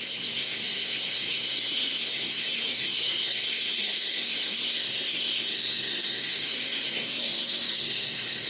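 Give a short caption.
N-scale model freight train running on track: a steady mechanical whirring rattle from the locomotive motors and the wheels on the rails. It grows louder as the two diesel locomotives pass close, peaks.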